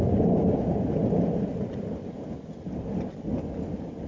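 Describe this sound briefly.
Thunderstorm with rain falling steadily and rolling thunder.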